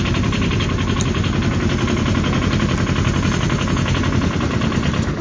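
A small engine running steadily with a fast, even beat, cut off abruptly at the end.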